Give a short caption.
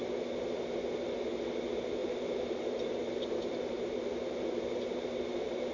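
Steady room tone: a low, even hiss with a faint electrical hum, and no other sound.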